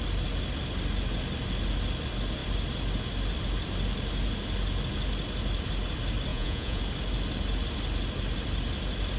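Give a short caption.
Steady traffic and engine noise around a stopped car.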